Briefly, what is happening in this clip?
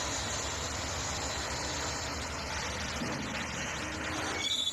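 P&H 2800XPC electric rope mining shovel and a giant mining haul truck working together while the shovel loads rock into the truck's bed: a loud, steady, pulsing low machinery rumble under a rough clatter of machinery and rock.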